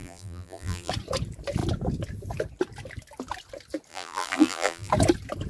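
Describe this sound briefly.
Water splashing and trickling close by, with scattered knocks and handling noise, as a hooked piau is brought out of the water into a small boat.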